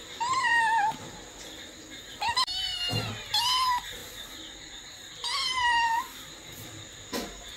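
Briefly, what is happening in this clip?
A kitten meowing over and over.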